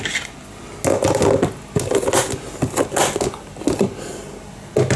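Clear plastic hatchling tubs being handled: an irregular string of sharp plastic clicks, knocks and crackles, the loudest cluster about a second in.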